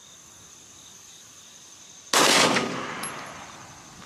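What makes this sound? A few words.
pistol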